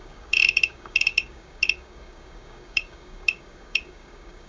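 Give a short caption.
Riden RD6018 power supply's built-in buzzer giving short, high-pitched key beeps as its controls are operated to step the date setting: a quick run of beeps.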